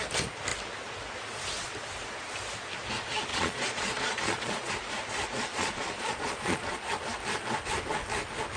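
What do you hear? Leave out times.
A folding pruning saw cutting through a wooden log in quick, even back-and-forth strokes.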